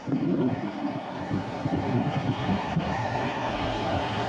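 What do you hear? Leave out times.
Diesel High Speed Train with Class 43 power cars: first one running away at speed.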